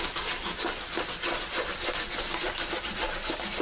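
Diamond painting canvas being rolled up by hand on a tabletop: a steady run of light, irregular crinkling and rustling.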